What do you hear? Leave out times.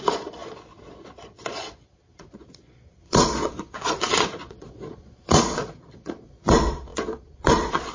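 A steel claw hammer knocks the zipper joints of 3D-printed plastic interlocking tiles together on a wooden board.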